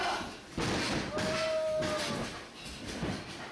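Thuds of wrestlers moving on the ring mat, mixed with shouting voices and one long held yell about halfway through.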